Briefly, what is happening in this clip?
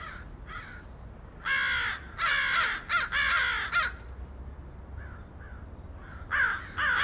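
Crows cawing in dense, overlapping runs of harsh calls.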